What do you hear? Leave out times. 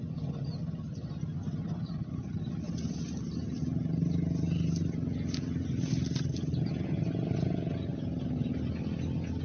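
Steady low background rumble.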